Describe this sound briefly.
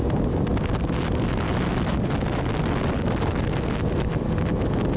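Heavy wind noise on the microphone while riding a Kawasaki Ninja ZX-10R, with the bike's inline-four engine running faintly underneath at a steady cruise, its pitch creeping up a few times.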